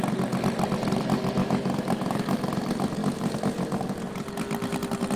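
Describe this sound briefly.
Saito FG-90R3 three-cylinder four-stroke radial gas engine on a giant-scale RC warbird, running at low throttle with a fast, even pulsing beat.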